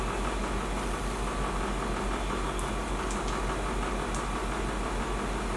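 Steady low hum with an even hiss of background noise, and a few faint clicks in the second half from the small camera being handled in the hands.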